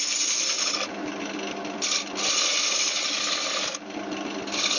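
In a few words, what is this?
wood lathe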